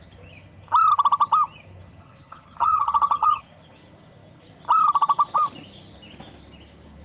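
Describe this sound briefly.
Zebra dove (perkutut) cooing.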